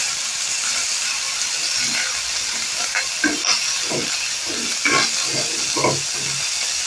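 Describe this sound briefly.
Chicken pieces sizzling in oil in a frying pan, with occasional clicks of metal tongs against the pan as the pieces are turned.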